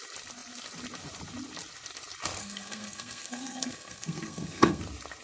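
Onions, capsicum and tomato paste sizzling in a stainless steel pot as diced carrots are added, with two sharp knocks, about two and a half seconds in and near the end.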